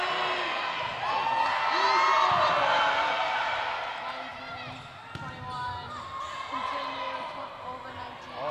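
Indoor volleyball rally: the ball being struck and shoes squeaking on the hardwood court under players' calls and spectators shouting, loudest about one and a half to three and a half seconds in, with a sharp hit near the middle.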